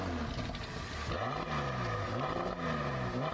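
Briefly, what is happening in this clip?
Bentley Bentayga's 6-litre twin-turbo twelve-cylinder engine being revved again and again, heard at the exhaust tips.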